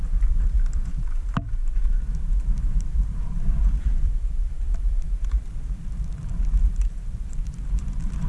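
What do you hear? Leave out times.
Wind noise on a skier's camera microphone during a fast descent through deep powder: a steady low rumble.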